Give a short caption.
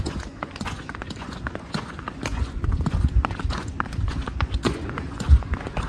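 Footsteps of a person walking along a snow-covered village street, a steady run of short steps.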